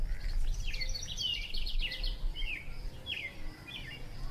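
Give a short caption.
Outdoor field ambience.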